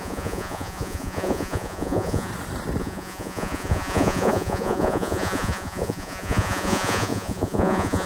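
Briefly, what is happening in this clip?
Wind rushing over the microphone of a camera carried by a moving skier, with skis sliding and scraping on packed snow.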